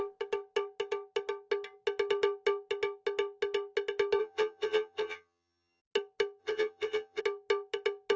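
Background percussion track: rapid, uneven strikes on a pitched percussion instrument, several a second, each ringing briefly. The strikes stop for about half a second a little past the middle, then resume.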